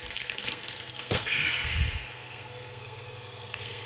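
Handling noise at an unzipped fabric 3D-printer enclosure: the enclosure fabric rustles and clicks as it is pulled aside, with a sharp knock about a second in. After a couple of seconds the handling stops and a low steady hum is left.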